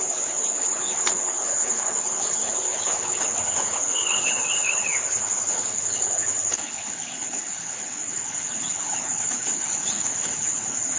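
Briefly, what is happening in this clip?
Steady, high-pitched chorus of insects in roadside jungle.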